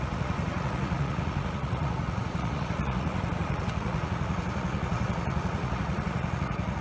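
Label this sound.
truck engine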